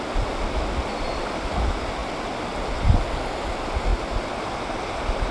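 River water rushing over a shallow shoal: a steady hiss of moving current, with a few low thumps, the strongest about two and a half seconds in.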